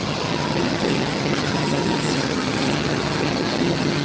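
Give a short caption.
São Paulo Metro train running through the station: a steady rumble that builds as it approaches.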